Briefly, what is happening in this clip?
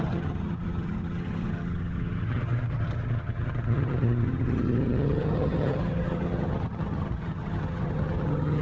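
Car engine running under way, heard from inside the cabin, its note rising and falling in pitch as the throttle changes.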